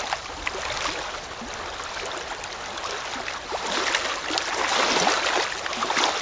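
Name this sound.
lake water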